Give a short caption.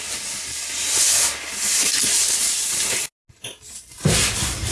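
Close chewing and mouth sounds of someone eating a slice of pizza, in short noisy bursts with brief quiet gaps between them.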